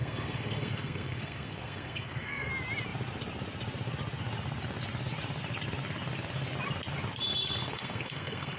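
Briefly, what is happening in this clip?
Outdoor town-square ambience: a steady low rumble of traffic with faint distant voices.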